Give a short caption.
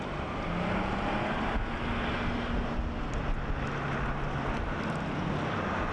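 Street traffic with vehicle engines humming past, and wind buffeting the microphone as a low rumble.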